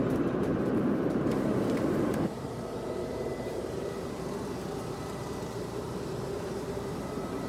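Steady airliner cabin noise, a broad rumble of engines and airflow in flight. About two and a half seconds in it drops to a quieter steady hum with faint steady tones, heard inside the aircraft's lavatory.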